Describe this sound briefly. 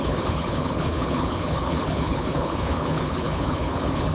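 Small stream rushing down a narrow stone-lined channel, the water churning white over a drop: a steady, unbroken rush, heaviest in the low end.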